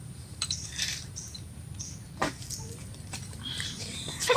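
Scattered light metallic clicks and clinks of a hand tool against a hand tractor's metal gearbox casing during repair. There is a sharper knock about two and a half seconds in and a quick, louder run of clicks near the end.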